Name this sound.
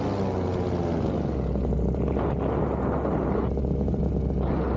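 paramotor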